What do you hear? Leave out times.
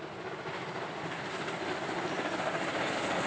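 Two steam locomotives, BR Standard Class 8 No. 71000 Duke of Gloucester and Ivatt Class 2 No. 46443, double-heading a passenger train past, with the coaches' wheels clattering over the rail joints.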